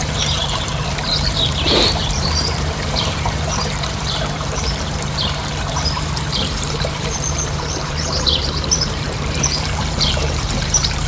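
Water pouring from a pipe spout into a garden pond, a steady trickling splash, under a steady low hum. Many short high chirps come and go, more of them in the second half, with one louder sharp sound about one and a half seconds in.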